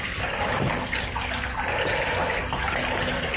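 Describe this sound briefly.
Water trickling from a disappearing fountain: it wells up through the top of a honeycombed limestone boulder and runs back down over the stone, a faint, steady trickle with small drips and gurgles.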